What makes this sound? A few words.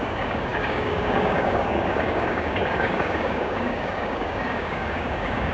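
passenger train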